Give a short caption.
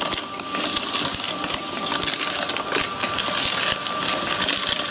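Electric mortar mixer running steadily, its paddles churning a wet, gritty sand-cement mix against the metal bowl. The result is a continuous scraping, grinding hiss over a steady motor whine.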